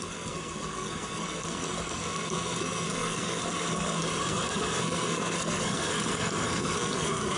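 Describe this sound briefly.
Electric stand mixer running, its wire whisk beating egg whites in a stainless steel bowl. The motor hum grows louder.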